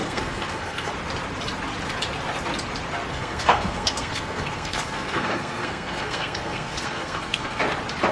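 Steady hiss with scattered light ticks, and a sharper clink of steel tableware about three and a half seconds in, as people eat by hand from steel plates.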